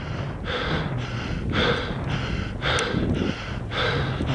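A cyclist's heavy, ragged breathing while straining up a steep climb: hard gasps in and out, about one a second, the sign of near-exhaustion.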